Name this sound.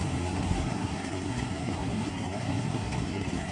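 combine harvester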